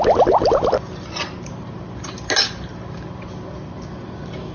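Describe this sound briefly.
Fork and spoon clinking and scraping on plates while eating, a handful of separate sharp clinks and short scrapes spread through.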